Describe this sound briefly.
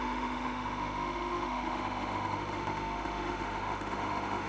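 Capsule coffee machine's pump running with a steady hum while it pours a stream of frothy, milky coffee into a ceramic mug.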